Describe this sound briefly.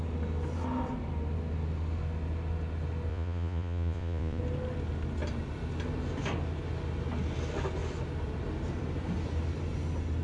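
Volvo EC210B LC hydraulic excavator's diesel engine running steadily under load as it digs and swings soil into a dump truck. A few sharp knocks from the bucket and arm stand out.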